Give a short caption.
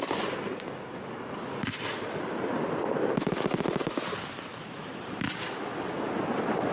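Fireworks display.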